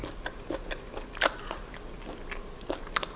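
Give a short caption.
Close-miked eating of spicy snails: irregular little clicks and cracks of snail shells being handled and picked open with a toothpick, mixed with chewing.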